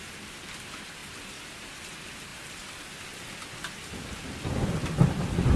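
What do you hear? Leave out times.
Summer thunderstorm: steady rain hissing, with two long rolls of thunder.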